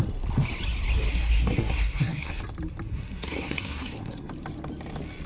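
Wind buffeting the microphone in an uneven rumble, over the clicks of a fishing reel being cranked while a hooked bass is fought in and splashes at the surface.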